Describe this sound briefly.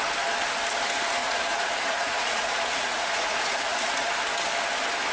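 Steady rain falling: an even hiss of drops, dotted with many small ticks of single drops.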